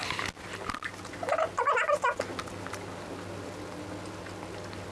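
Cat giving a bunch of short, wavering meows about one and a half to two and a half seconds in, then only faint background hiss.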